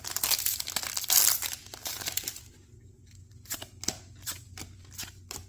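Foil trading-card booster-pack wrapper crinkling and tearing as it is ripped open by hand, loudest about one and a half seconds in. Then a run of short, sharp snaps as the cards are flicked through one by one.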